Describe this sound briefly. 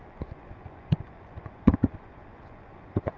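Computer keyboard keys and mouse buttons clicking irregularly, some in quick runs, over a faint steady hiss.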